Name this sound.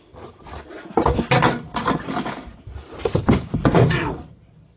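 handling noise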